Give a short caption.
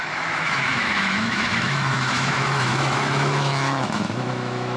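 Rally cars, among them Mitsubishi Lancer Evolutions, driving flat out on gravel stages, one after another: engines revving up and down through gear changes, sometimes held at high revs, with tyre noise on the loose surface.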